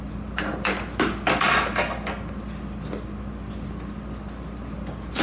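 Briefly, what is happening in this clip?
A small cardboard box and its plastic insert being handled and opened by hand: scattered clicks, taps and rustles in several short clusters, over a steady low hum.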